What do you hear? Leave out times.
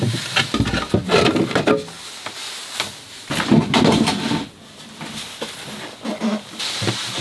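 Wooden cabin floorboards and access panels of a boat being lifted up and set aside, with a few irregular wooden knocks and clatters.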